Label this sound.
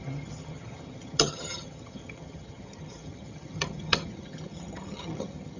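cooking pot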